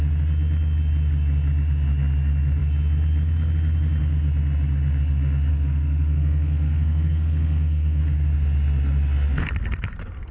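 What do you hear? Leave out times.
AeroQuad quadrotor's brushless electric motors and propellers whirring steadily in flight.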